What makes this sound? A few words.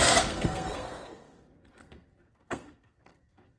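lawn mower engine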